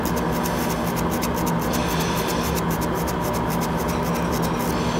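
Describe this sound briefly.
Very fine sandpaper rubbing in quick, light scratching strokes across a burned contact of a C5 Corvette ignition switch, polishing the burn spot down. Faint, over a steady low hum.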